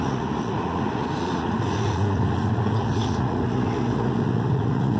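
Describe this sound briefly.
Steady low engine hum and rumble heard from inside a pickup truck cab, its low tones swelling and fading a little.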